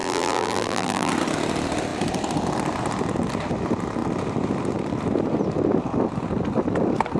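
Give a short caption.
Twin propeller motors of a radio-controlled Canadair CL-415 model seaplane running as it flies low.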